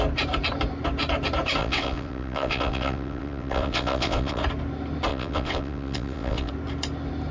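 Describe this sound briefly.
Small metal file rasping across the sharp fret ends on a bass guitar's rosewood fretboard, in groups of quick strokes with short pauses between, dressing down fret ends left sharp from the factory.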